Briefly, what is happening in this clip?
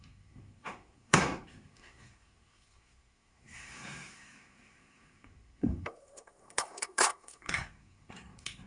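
Intermittent clinks, knocks and clatter of metal hand tools and engine parts being handled and set down on a metal workbench and a diesel cylinder head.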